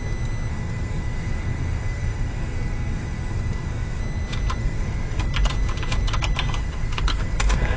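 Scattered computer keyboard clicks, a quick run of keystrokes in the second half, over a faint steady low hum.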